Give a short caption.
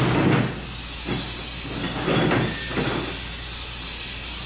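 Oxy-acetylene torch hissing steadily as it heats an aluminium plate clamped in a vise to soften it for bending.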